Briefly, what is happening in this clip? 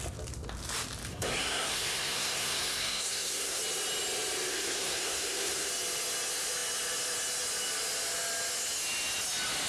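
A few knocks as stock is set in the saw.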